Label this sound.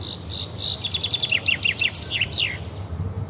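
songbird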